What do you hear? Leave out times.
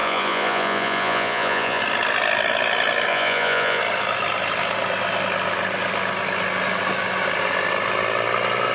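Case IH Puma 225 CVX tractor on Soucy tracks, its six-cylinder diesel running steadily under load while pulling a six-furrow plough through the soil. The engine tone falls slowly as the tractor passes.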